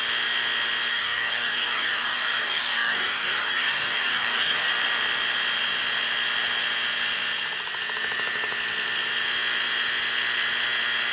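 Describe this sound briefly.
Paramotor engine and propeller running steadily in flight, a constant drone.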